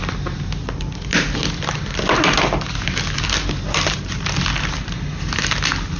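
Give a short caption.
A plastic courier mailer bag being crinkled and torn open by hand.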